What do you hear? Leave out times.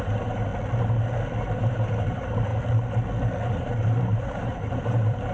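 Steady mechanical hum and rumble of a bicycle's wheels rolling along a steel sky-cycling cable, with a strong low drone.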